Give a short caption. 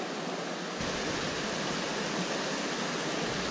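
River water rushing steadily, a full, even flow.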